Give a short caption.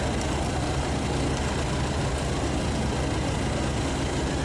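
Emergency-vehicle siren wailing.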